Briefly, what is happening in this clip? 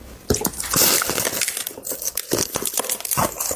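Close crunching of a person biting and chewing a block of compacted shaved ice.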